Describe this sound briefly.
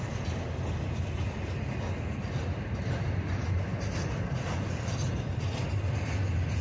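Double-stack intermodal freight train rolling past: a steady low rumble of steel wheels on the rails, with scattered light clicks and rattles from the passing well cars.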